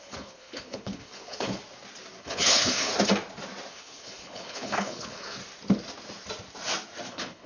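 Cardboard shipping box being handled and opened, with scraping and rustling of cardboard. A longer, louder scrape comes about two and a half seconds in, and a few short knocks follow.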